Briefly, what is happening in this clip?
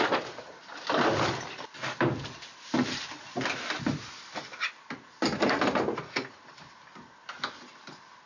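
Wooden floor joists being handled by hand.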